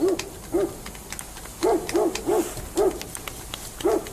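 A bird giving short hooting calls, one note at a time and once in a quick run of three, with faint clicks between.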